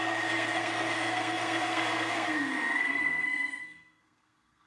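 Chester Craftsman lathe running under its VFD-driven three-phase induction motor, with a steady whine. About three and a half seconds in, it winds down quickly and stops, leaving only faint background sound.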